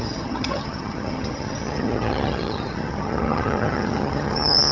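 Steady low rumble of distant road traffic. Near the end a bird starts a high whistle.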